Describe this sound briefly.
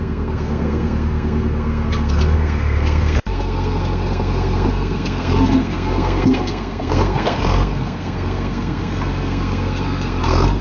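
JCB 3DX backhoe loader's diesel engine running steadily under load as the backhoe digs and swings. Soil and stones clatter out of the bucket into a tractor trolley.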